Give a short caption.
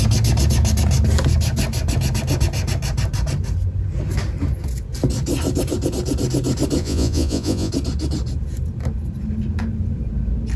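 Felt-tip marker rubbed rapidly back and forth on paper, colouring in a filled area with quick scratchy strokes.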